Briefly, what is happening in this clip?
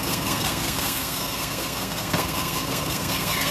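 Homemade bandsaw mill running steadily, its band blade ripping through teak wood as slabs are fed through.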